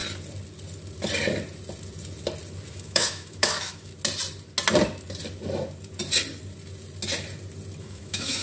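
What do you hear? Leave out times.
Metal spatula scraping and tossing fried rice around a large metal wok, over a steady frying sizzle.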